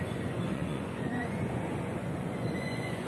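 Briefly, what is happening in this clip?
Steady rumble of heavy road traffic heard from a moving motorcycle, with a city bus's engine running close alongside. A few faint, brief high squeals rise above it.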